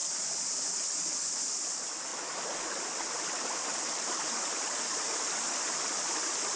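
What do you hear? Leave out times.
Shallow river water running over stones, a steady rushing whose level shifts at several points.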